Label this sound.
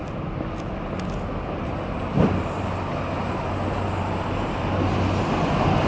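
road traffic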